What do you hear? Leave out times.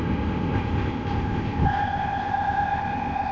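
Double-stack container freight train rolling past, a steady rumble of the wagons' wheels on the rails.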